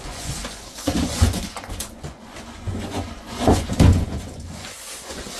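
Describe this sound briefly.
Cardboard box and packaging being handled as a large RC truck is lifted out: rustling and scraping with several knocks.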